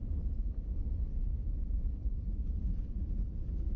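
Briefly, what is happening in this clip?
Airliner cabin noise: a steady deep rumble of engines and airflow.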